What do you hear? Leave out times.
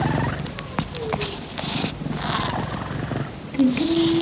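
Tabby kitten purring softly and steadily while its cheek and chin are stroked.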